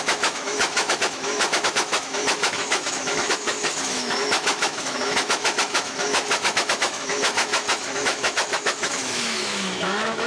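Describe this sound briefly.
Toyota Supra holding a 2-step launch-control limiter.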